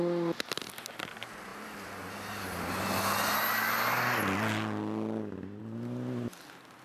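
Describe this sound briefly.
Rally car engine at high revs, stepping down in pitch at gear changes as the car passes.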